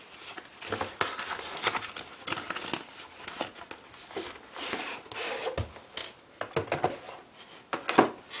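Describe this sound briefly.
Handling noise from a cardboard box and a fabric carry case being opened by its zipper: irregular bursts of rustling, scraping and zipping.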